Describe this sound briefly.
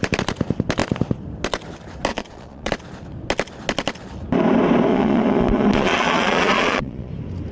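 Automatic small-arms fire: rapid bursts of shots and scattered single shots, broken up by several stretches of steady rushing noise.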